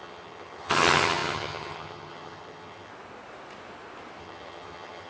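One sudden loud bang about half a second in, echoing and dying away over about a second, over a steady background hiss.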